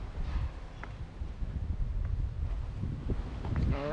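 Wind buffeting the camera's microphone outdoors: a gusty low rumble that rises and falls throughout.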